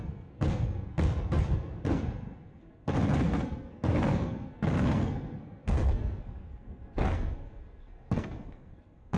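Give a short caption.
Daytime fireworks display.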